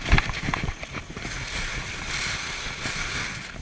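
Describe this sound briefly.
Skis scraping and hissing on packed snow through a run of turns.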